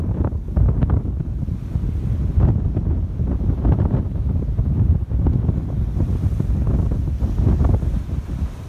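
Force 8 gale wind buffeting the microphone in irregular gusts, over the rush of breaking seas and spray along a sailboat's hull.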